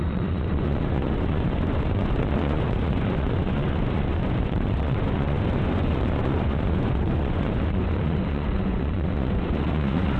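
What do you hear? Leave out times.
A radio-controlled FPV model plane's motor and propeller running steadily with heavy wind rush, picked up loud and close by the camera on board.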